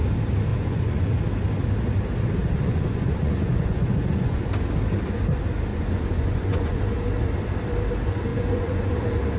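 Train running, heard from inside the passenger car: a steady low rumble with one short knock about halfway through, and a faint steady whine coming in near the end.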